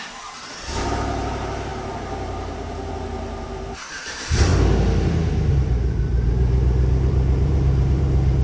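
Pickup truck engine running. After a brief break, a louder engine comes in abruptly about halfway through and runs steadily.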